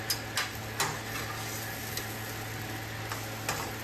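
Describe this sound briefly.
Metal spatula stirring poha in a metal kadhai, with a soft sizzle and several sharp clinks and scrapes against the pan, over a steady low hum.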